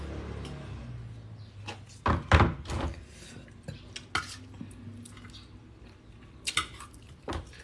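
Metal spoon and fork clinking and scraping against a stainless steel bowl of papaya salad, in scattered knocks with the loudest about two and a half seconds in.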